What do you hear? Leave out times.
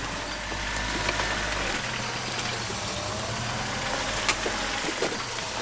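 A rock-crawling 4x4's engine running at low, shifting revs as the truck creeps down a rocky ledge.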